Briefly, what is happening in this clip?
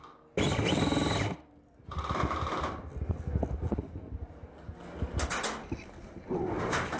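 Airsoft electric rifle firing full-auto in about six short bursts, each a rapid rattle of the motor-driven gearbox cycling.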